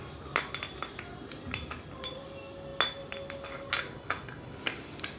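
Metal two-stroke engine parts, a power valve and the cylinder block, clinking and tapping as they are handled and set down: a dozen or so light, irregular clicks.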